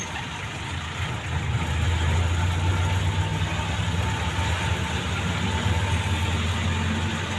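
Motor vehicle engine running with road noise, a deep steady hum that grows louder about one and a half seconds in.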